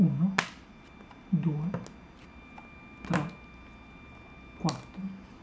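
A man's voice saying four short single words about a second and a half apart, counting off cards from the top of the deck. Two sharp clicks come alongside the words.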